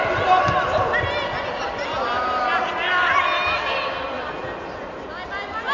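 Voices calling and shouting in an indoor arena during a judo bout. Occasional dull thumps of feet and bodies landing on the tatami come through under them, one near the end as a player is turned onto the mat.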